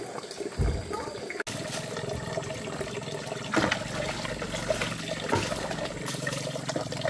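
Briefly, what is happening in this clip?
Water running and trickling.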